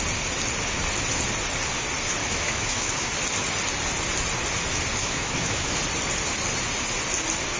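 Steady rain falling on garden plants and leaves, an even, unbroken hiss with fine drop ticks throughout.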